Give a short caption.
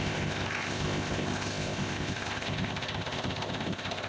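An engine running steadily and evenly at a constant pace.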